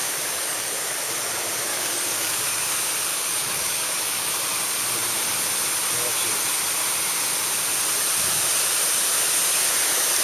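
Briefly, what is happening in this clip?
Steady rush of water from a small waterfall in an irrigation canal.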